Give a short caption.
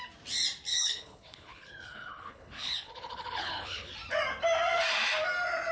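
Birds calling: a quick run of short calls that rise and fall in pitch.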